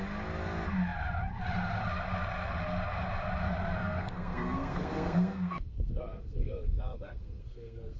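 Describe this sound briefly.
Turbocharged Nissan Sil80 drift car's engine revving, its pitch rising and falling, with the tyres squealing through a drift, heard from inside the cabin.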